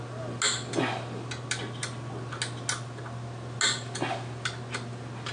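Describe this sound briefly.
Irregular sharp metal clicks and taps from a paramotor's propeller hub bolts being snugged down by hand with a tool, with a few louder knocks among them, over a steady low hum.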